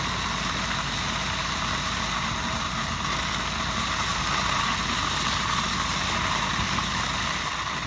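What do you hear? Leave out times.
Hasatsan H230 engine-driven vacuum hazelnut harvester running steadily, its suction hose drawing hazelnuts and leaves up off the ground.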